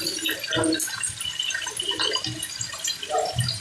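Pork belly skewers frying in a little fat in a small frying pan, sizzling and crackling with scattered pops, while wooden chopsticks tap and scrape in the pan as the meat is turned.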